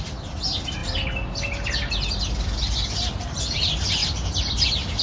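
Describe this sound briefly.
A crowd of small birds chirping and chattering together in the trees.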